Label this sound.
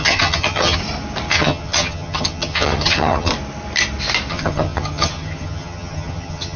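wooden tags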